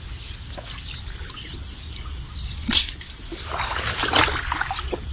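A single sharp click about two and a half seconds in, then soft rustling in grass at the water's edge, over a faint steady high-pitched hum.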